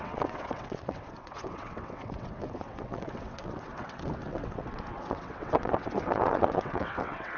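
Irregular taps and rustling of footsteps and handheld camera handling, with people talking faintly near the end.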